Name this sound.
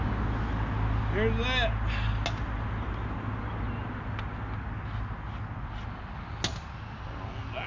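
liquid pouring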